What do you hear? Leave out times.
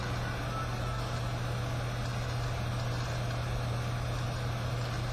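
Steady low hum under a noisy, machine-like rumble from a television soundtrack, picked up by a webcam microphone pointed at the set.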